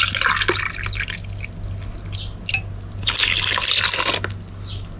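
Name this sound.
whisk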